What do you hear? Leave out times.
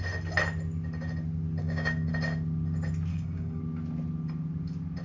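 A squirrel rummaging among small cups on a patio table, knocking them against the tabletop: irregular light clinks and taps, each with a short ring.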